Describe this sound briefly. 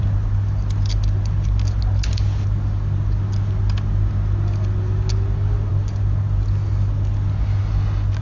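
Scattered small clicks and taps of tools on a Homtom ZOJI Z7 smartphone's plastic and metal parts during disassembly, a few of them sharper than the rest, over a steady low electrical hum.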